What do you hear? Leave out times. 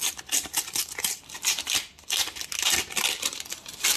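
Paper sticker packets being torn open by hand and the stickers handled.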